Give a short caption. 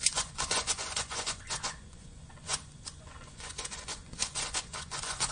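Plastic 7x7 speed cube being turned fast by hand: quick runs of clicking, clacking layer turns with short pauses between them.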